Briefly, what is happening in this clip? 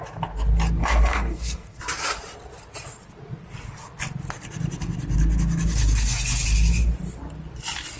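Dry sand-and-cement powder being scooped and rubbed by hand, with several long hissing pours of falling grains and short gritty scrapes in between.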